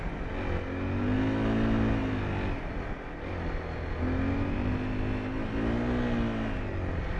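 A motor vehicle's engine running on the road with a loud rush of road and wind noise. Its pitch rises and falls twice as it speeds up and eases off.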